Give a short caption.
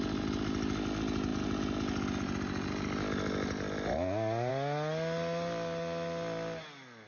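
Maruyama MB2620 26cc two-stroke brush cutter engine being test-started.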